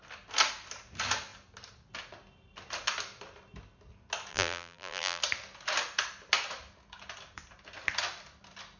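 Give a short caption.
Pump-action Nerf dart blaster being primed and fired over and over: sharp plastic clacks as the slide is pulled back and pushed forward, and the snap of each shot. The clacks come in clusters with short pauses between them.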